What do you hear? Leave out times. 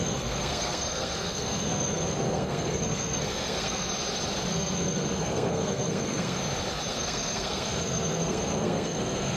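Sandblasting: compressed air and abrasive grit blasting from a hand-held nozzle against a steel boat hull, a loud steady rushing noise.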